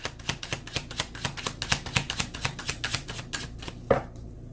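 A deck of Lenormand cards shuffled by hand: a quick, irregular run of card clicks that stops about four seconds in, followed by a couple of separate taps near the end.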